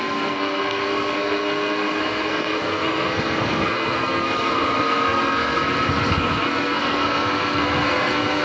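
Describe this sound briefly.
Sur-Ron X electric dirt bike under way: its motor and drivetrain whine in several steady tones that climb slowly as it gathers speed, over the hiss of tyres on wet pavement.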